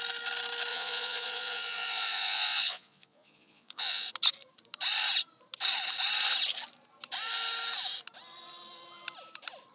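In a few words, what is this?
toy excavator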